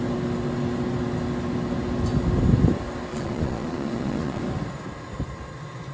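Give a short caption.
Gas furnace running with its blower motor humming steadily.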